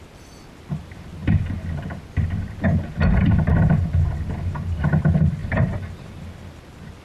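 Knocks and rattling from a fishing landing net being handled and bumped against a plastic kayak: a string of irregular clunks starting about half a second in, loudest about halfway, stopping about a second and a half before the end.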